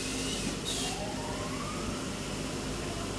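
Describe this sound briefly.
Steady running hum of EPS foam production machinery.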